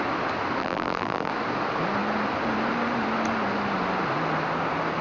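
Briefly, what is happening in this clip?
River rapids: white water rushing over rocks, a steady, unbroken rush. A faint low wavering tone sits under it in places.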